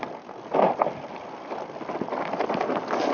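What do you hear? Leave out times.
Downhill mountain bike clattering over a loose, rocky gravel trail at speed, tyres crunching and the bike rattling.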